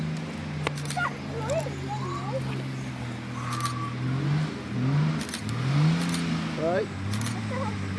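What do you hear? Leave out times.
Nissan Patrol 4x4's engine working under load as it crawls up a rutted rocky track.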